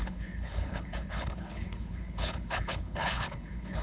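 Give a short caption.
Sharpie permanent marker drawing on paper in a run of short, irregular strokes.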